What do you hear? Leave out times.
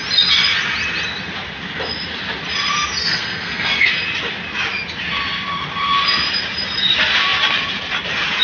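Loaded freight wagons of a goods train rolling past on the rails: a steady rumble of wheels with many short, high wheel squeals and a few sharp clanks.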